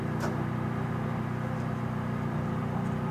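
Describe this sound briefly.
Car engine idling steadily, heard from inside the open-top car.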